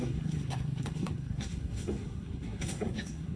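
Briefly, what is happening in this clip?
A vehicle engine idling steadily with a low hum. About half a dozen short, light knocks sound over it as apples are handled in a wooden crate.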